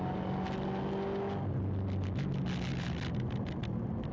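Dodge Hellcat's supercharged V8 heard onboard at full pace on a race track. It pulls with a slowly rising pitch, then breaks off about one and a half seconds in and settles into a steadier, lower drone.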